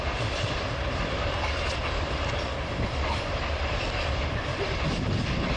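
Freight train of tank wagons rolling past close by: a steady, loud noise of wheels running on the rails.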